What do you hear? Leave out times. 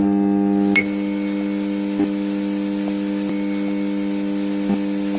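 Electric buzz of a neon sign.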